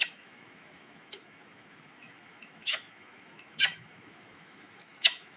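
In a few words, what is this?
whistle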